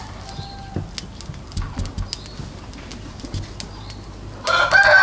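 Small sharp clicks and crunches as bamboo skewers are pushed through raw shallots. Near the end a loud chicken call breaks in and cuts off abruptly.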